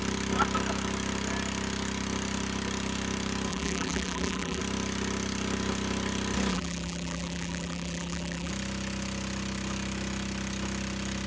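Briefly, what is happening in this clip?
Small engine driving the drilling-mud pump runs steadily throughout.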